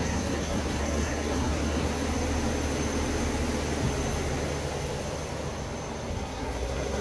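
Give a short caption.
Refrigeration unit of a Kia Bongo III refrigerator truck running, a steady mechanical drone with a low hum and a fan hiss, heard from inside the insulated cargo box.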